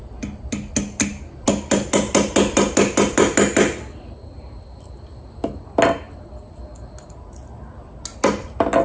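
Wooden mallet tapping a copper hinge loop, folded around a drill bit, against a steel bar to straighten a crooked fold. A few light taps come first, then a quick run of about a dozen taps, about six a second, and a few more scattered knocks near the end.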